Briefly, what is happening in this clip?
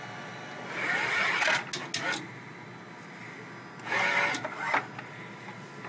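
Robotic disc-handling arm of a Rimage CD duplicator moving between its drives and bins.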